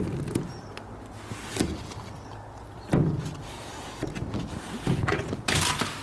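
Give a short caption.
Irregular taps and knocks of a twin-wall polycarbonate sheet being handled and its ends taped on a wooden workbench.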